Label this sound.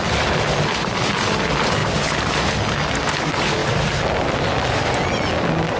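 camp stove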